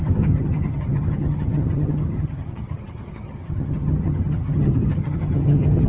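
Bulleid Light Pacific steam locomotive 34070 'Manston', a three-cylinder engine, working with a rapid rhythmic exhaust beat. The beat dies down to a quieter lull about halfway through, then comes back stronger near the end.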